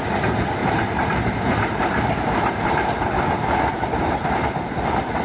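A freight train's wagons rolling away on the rails: a steady wheel rumble with scattered clatter, slowly easing as the end of the train recedes.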